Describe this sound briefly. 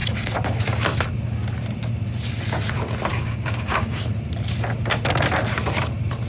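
Paper pages of a paperback book being turned and smoothed flat by hand: faint rustles and swishes, several in a row.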